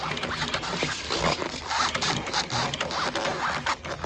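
Industrial sewing machine running and stitching a seam through upholstery fabric, its needle strokes a rapid, even clatter.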